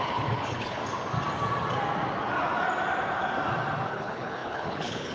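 Futsal game sounds in a large hall: the ball being kicked and bouncing on the court, with distant calls and crowd chatter echoing.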